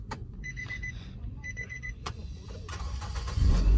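Dashboard warning chime of a Nissan Grand Livina beeping about once a second as the ignition key clicks round, then the 1.8-litre four-cylinder engine cranking on the starter and firing near the end.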